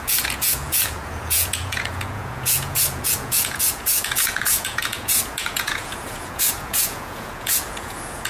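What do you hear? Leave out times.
Rust-Oleum filler primer aerosol can being shaken and sprayed onto an alloy wheel in short bursts.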